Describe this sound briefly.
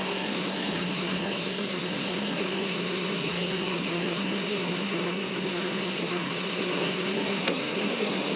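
Engine and road noise heard from inside a moving bus: a steady drone with a whine that slowly rises in pitch, over rushing wind and tyre hiss through the open window.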